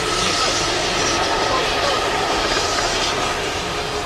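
A distant train passing: a steady, even running noise with a faint thin tone held above it.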